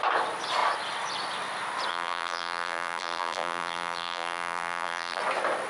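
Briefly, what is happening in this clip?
Irregular clicks, taps and knocks of hand work on the wheel-arch trim and metal body of an old truck, with tools being handled.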